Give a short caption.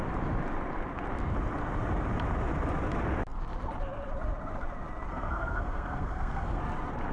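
Sur-Ron Light Bee X electric dirt bike on the move: the motor and chain drive whine, rising and falling in pitch as the throttle comes on and off, over a steady rumble of wind and tyre noise.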